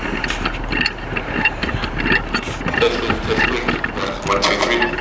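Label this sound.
voices and train engine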